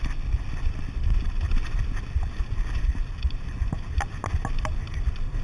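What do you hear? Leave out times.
Mountain bike running fast down a gravel and stone track, with a steady low wind rumble on the microphone.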